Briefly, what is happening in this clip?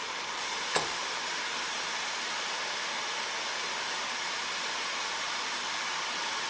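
Steady machine-shop hiss from running equipment.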